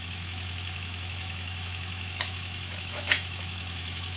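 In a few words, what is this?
screwdriver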